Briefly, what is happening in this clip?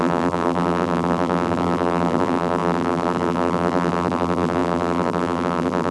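Steady wind and road noise inside the cabin of a moving classic car.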